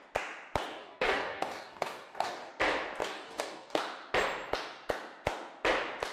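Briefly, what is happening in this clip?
Flamenco palmas.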